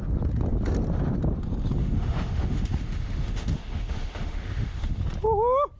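Wind buffeting an action camera's microphone over the rumble and rattle of a mountain bike's tyres and frame running fast over a rough dirt trail, with many small knocks. A short rising pitched sound cuts in near the end.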